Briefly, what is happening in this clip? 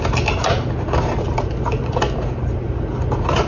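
Cardboard trading-card blaster box being handled and opened on a tabletop: irregular light taps and clicks.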